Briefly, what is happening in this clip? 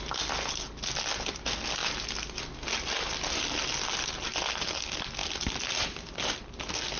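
Thin plastic wrapping crinkling and rustling as it is pulled and rolled off a rolled-up diamond painting canvas, with irregular sharp crackles.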